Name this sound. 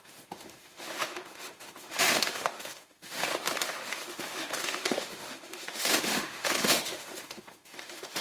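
plastic wrapping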